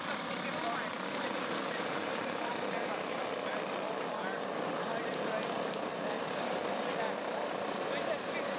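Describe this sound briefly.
A pack of flathead-engine dirt-oval racing karts running together, their engines rising and falling in pitch as they work around the track.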